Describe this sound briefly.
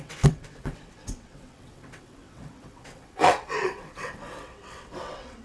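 A man stifling laughter.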